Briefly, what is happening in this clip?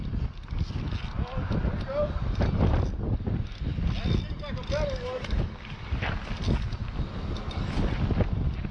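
Steady wind buffeting the microphone, with scattered clicks and knocks from the spinning reel and gear being handled.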